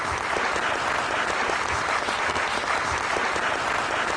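Studio audience applauding, a dense and steady clapping.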